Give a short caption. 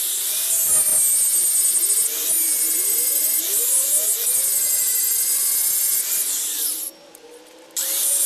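Angle grinder with an abrasive wheel grinding thick, hard mill scale off a steel slab: a steady high whine with grinding noise.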